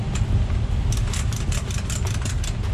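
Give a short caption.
Engine idling steadily.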